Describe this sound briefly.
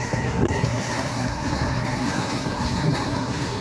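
A passenger boat's engine running steadily under way, mixed with the rush of its wake and wind on the microphone. A few short knocks stand out.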